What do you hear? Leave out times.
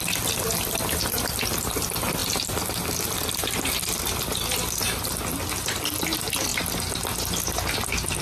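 Chicken pieces deep-frying in hot oil: a steady sizzle with many small sharp crackles and pops.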